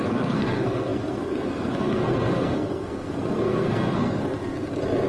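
A short bell-like ding right at the start, then a steady low rumbling noise that swells and fades slightly.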